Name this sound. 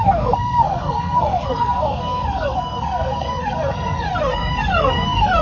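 siren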